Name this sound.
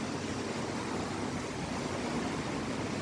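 engine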